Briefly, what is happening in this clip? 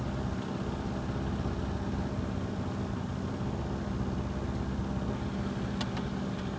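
Gasoline lawn mower engine running steadily.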